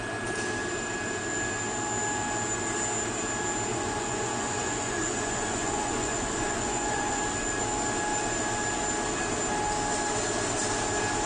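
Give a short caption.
Steady drone of workshop machinery in a large metal-fabrication hall, with high steady whines over it and a few faint clanks.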